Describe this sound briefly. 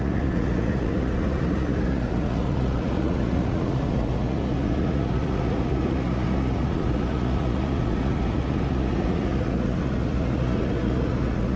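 Helicopter in flight heard from inside the cockpit: the engine and rotor make a loud, steady drone with a faint high whine over it.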